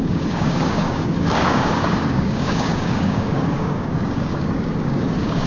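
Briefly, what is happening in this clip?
Wind on the microphone outdoors.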